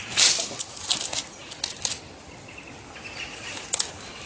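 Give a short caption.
A few irregular sharp clicks and taps.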